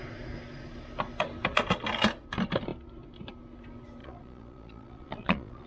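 Instant Pot pressure cooker lid being twisted and unlatched after a quick release, with a run of light metallic clicks and rattles about a second in. A few more clicks follow, then the sharpest clack near the end as the lid comes free.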